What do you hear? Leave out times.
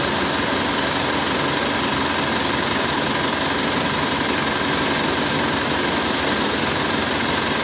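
Mitsubishi Pajero Sport Dakar's diesel engine idling steadily with a clattering knock, heard with the hood open.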